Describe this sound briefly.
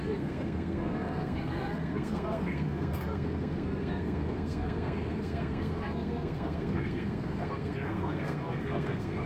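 MBTA Green Line light-rail train running through the subway tunnel, heard from inside the car: a steady, loud low rumble of wheels on rail and traction motors.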